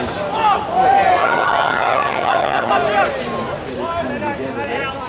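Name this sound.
voices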